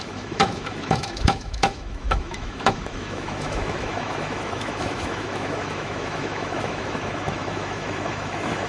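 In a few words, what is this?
chopping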